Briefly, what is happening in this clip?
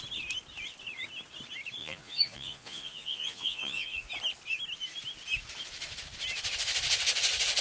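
Flock of Rouen ducklings peeping.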